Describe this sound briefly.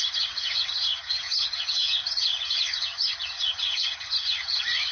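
Many small birds chirping continuously, a dense overlapping chatter of short high chirps.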